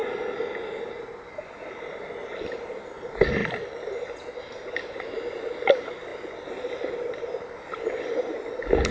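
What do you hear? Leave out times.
Muffled underwater sound picked up by a camera inside an underwater housing: water moving and gurgling, with a few dull knocks against the housing.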